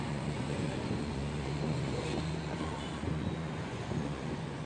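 A steady low engine hum, a few constant deep tones, over an even noisy rumble.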